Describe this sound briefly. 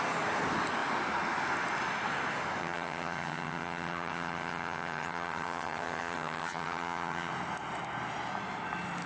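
Road traffic passing: a steady wash of car engine and tyre noise on pavement.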